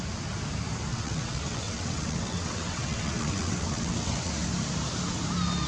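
Steady outdoor background noise with a low rumble and no distinct event, with a faint short chirp near the end.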